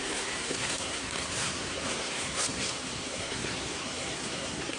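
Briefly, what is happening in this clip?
A wood campfire crackling now and then, with a couple of sharp snaps, over outdoor forest ambience with birds calling.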